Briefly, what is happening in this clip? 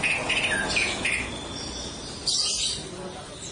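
Green leafbird (cucak ijo) chirping in short, scattered bursts of calls, offered as a female's calls used to stir a male into singing.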